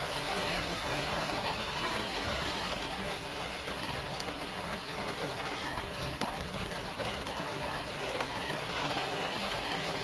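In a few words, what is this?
thunderstorm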